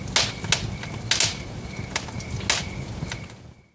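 Several sharp clicks at uneven intervals, the loudest about one and a half seconds in, over a low steady hum; everything fades out just before the end.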